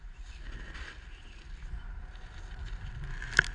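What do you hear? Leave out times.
Snowboard sliding and scraping over snow.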